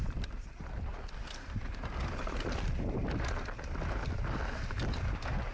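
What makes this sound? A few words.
mountain bike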